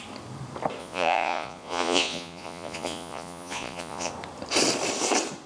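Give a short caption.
Close-miked eating sounds: a man biting into, chewing and slurping gelatinous braised beef trotter meat, in irregular loud bursts.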